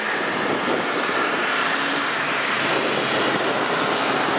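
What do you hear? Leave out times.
A car drives past on the wet track, its engine note rising as it approaches and its tyres hissing on the wet road as it goes by.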